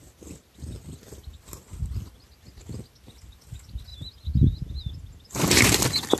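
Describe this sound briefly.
A bird trapper's clap net is sprung over a drinking puddle.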